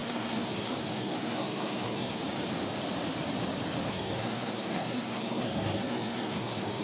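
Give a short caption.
Waterfall and rocky cascades.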